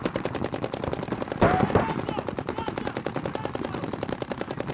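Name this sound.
paintball marker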